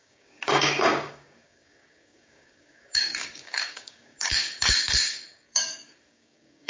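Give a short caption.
Metal spoon and glass containers clinking against a clear glass mixing bowl as dry spices are tipped in and stirred, in runs of quick sharp taps. A few softer scrapes come between them.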